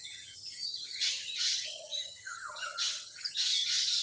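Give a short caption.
Many small birds chirping and calling together.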